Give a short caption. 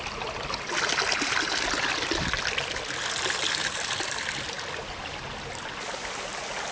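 A shallow stream running over rocks.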